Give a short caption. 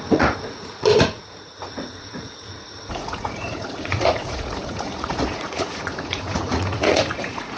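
Cooking sounds: scattered knocks and clinks of pots and utensils.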